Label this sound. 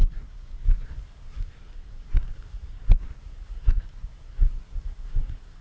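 footsteps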